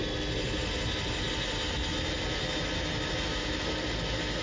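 IKEA FIXA 7.2 V cordless screwdriver/drill running steadily for nearly five seconds with its bit on a screw in a block of wood, starting and stopping abruptly. The screw goes in almost not at all, because the drill is switched to reverse and is turning the unscrewing way.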